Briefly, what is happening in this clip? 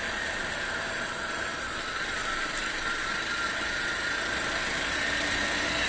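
Honda XR250's single-cylinder four-stroke engine running steadily under way, its note slowly falling and rising with road speed, over steady wind and road noise.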